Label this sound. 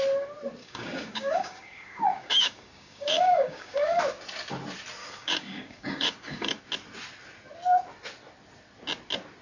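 pages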